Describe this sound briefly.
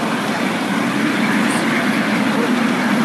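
Miniature ride-on train running along its track, a steady rumble of the wheels on the rails and the locomotive.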